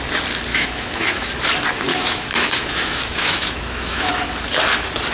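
Wood wool (excelsior) handled and pulled apart by hand: faint, dry rustling and crackling of the fibres, with one sharper click about two and a half seconds in.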